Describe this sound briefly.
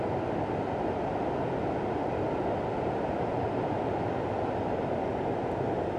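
Water pouring over a low river weir, a steady, even rushing with no change.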